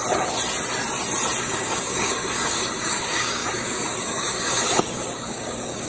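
CNC plasma cutter torch cutting steel plate with a steady hiss. The hiss drops suddenly about five seconds in as the arc goes out, and a softer air hiss carries on.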